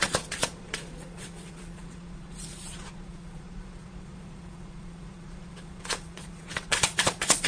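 A tarot deck being shuffled by hand, a rapid run of card flicks. The flicking stops after about a second, there is a brief rustle about two and a half seconds in, and the shuffling starts again near the end.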